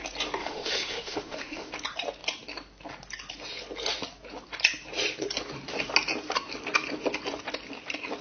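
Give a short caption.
Close-miked wet eating sounds of noodles in soup: chewing and slurping, with many irregular small smacks and clicks.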